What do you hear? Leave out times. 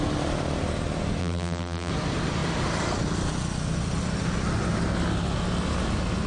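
Street traffic heard from an open cycle rickshaw: small motorcycle engines running close by, with steady road noise.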